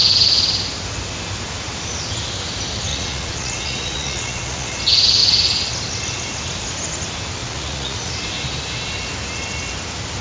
Some people are night owls, some are early birds -- it's genetic; you can't help what you are. I find the early morning wonderfully fresh and inviting, with the trees full of life in the morning sun -- and very little else moving.
Major elements:
* Birds (crows, starlings, chickadees, seagulls, finches, an owl, a woodpecker, and several others I can't identify)
* Cars and trucks
* Airplanes (jet and prop)
* Dogs
* A rainshower ends the recording session
Washington, United States of America, April 1999